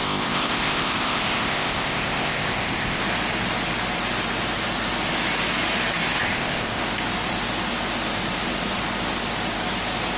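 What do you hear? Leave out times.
Steady rushing background noise of a small lab room.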